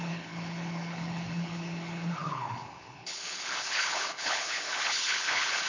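Tormach 1100MX CNC mill running a 3/8-inch end mill at 5000 RPM under flood coolant, with a steady whine that falls away about two seconds in as the spindle winds down. About a second later a loud, steady hiss starts suddenly and carries on to the end.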